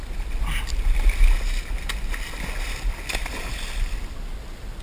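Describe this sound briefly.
Water splashing and churning as a hooked striped bass thrashes at the surface.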